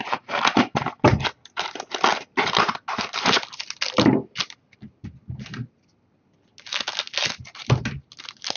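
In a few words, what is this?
card pack wrapper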